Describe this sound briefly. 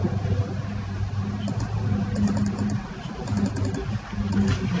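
Computer keyboard typing in short runs of quick keystrokes, over a steady low hum.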